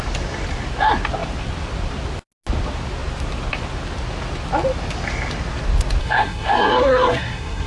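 A dog whines: a short, falling whine about a second in, then a longer, steady, high-pitched whine near the end.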